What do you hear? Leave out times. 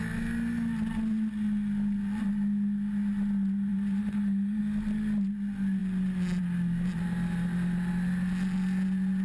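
1988 Suzuki GSX-R750J's oil-cooled inline-four engine running hard on an uphill climb.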